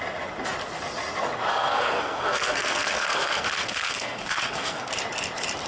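Kawada HRP-4 humanoid robot's joint motors running as it swings its arms and shifts its body, a quick run of clicking and rattling that starts about one and a half seconds in and thins out near the end. A faint steady high tone runs underneath.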